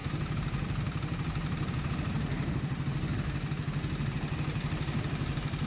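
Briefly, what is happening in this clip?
Triumph Scrambler 400's single-cylinder engine idling steadily in stop-and-go traffic.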